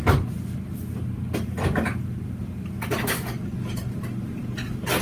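Household kitchen sounds: a few scattered knocks and clatters, the loudest near the end, over a steady low hum.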